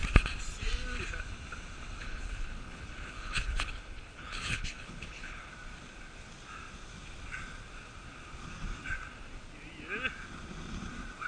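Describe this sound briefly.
Dog sled gliding over packed snow: the runners hiss and scrape steadily, with a few sharp knocks from the sled frame jolting over bumps, over a low rumble.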